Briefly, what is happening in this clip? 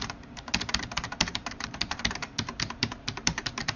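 Fast typing on a keyboard.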